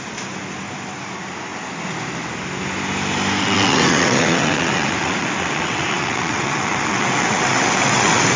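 Diesel engines of a convoy of sugarcane-laden light trucks growing louder as the trucks come down the road toward the listener. A motorcycle passes close about four seconds in, its pitch dropping as it goes by.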